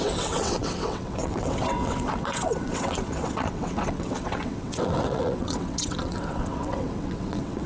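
Chewing and biting on mouthfuls of kimchi fried rice with fried quail eggs, with wet mouth clicks, and a wooden spoon scraping and tapping the bowl as the next spoonful is scooped up.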